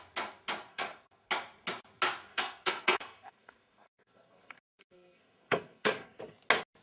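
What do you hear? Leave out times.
Hammering on wood.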